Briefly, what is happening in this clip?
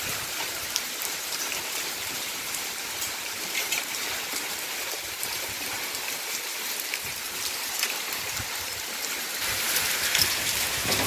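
Rain falling steadily.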